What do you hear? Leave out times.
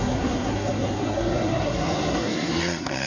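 Dirt bike engine running under way, its note rising and dropping with throttle and gear changes.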